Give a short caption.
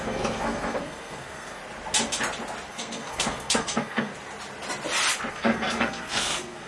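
Heavy bandsaw rolling on the small caster wheels of a wheel-and-dolly kit over a painted concrete floor, in irregular bursts of rolling, scraping and creaking with knocks from the handle and frame as it is steered.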